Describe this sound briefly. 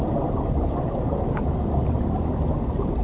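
Flowing stream water heard underwater: a steady, low rushing noise.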